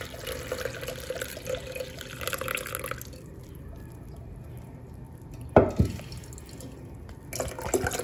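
Hot milk tea poured from a pan through a mesh tea strainer into a steel mug, splashing steadily for about three seconds and then stopping. A single sharp knock about five and a half seconds in, then softer liquid and handling noises near the end.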